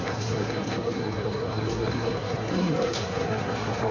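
Shake table running with a steady mechanical hum while it shakes a balsa-wood tower model, with a few sharp clicks. People laugh at the start.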